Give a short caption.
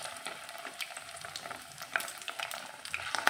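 Egg-coated pressure-cooked milkfish (bandeng presto) sizzling and crackling as it deep-fries in hot oil.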